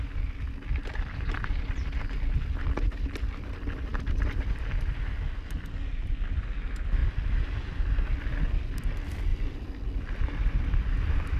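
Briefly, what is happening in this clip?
Specialized Stumpjumper mountain bike ridden over a dirt singletrack: tyres crunching on dirt and loose stones and the bike rattling and clicking over bumps, under a steady rumble of wind on the microphone.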